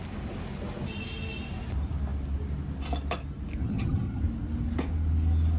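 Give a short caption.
Chopsticks clinking on metal: a few single clinks.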